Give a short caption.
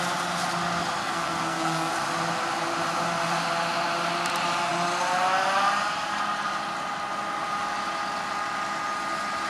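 Claas Jaguar 940 forage harvester chopping maize and blowing it into a trailer, with a New Holland T7 tractor running alongside.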